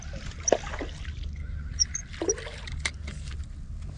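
Small hooked sheepshead splashing at the water's surface as it is reeled in to the bank, a few short sharp splashes over a steady low rumble.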